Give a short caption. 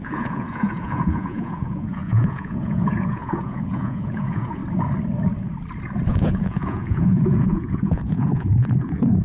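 Muffled water sound from a camera held underwater.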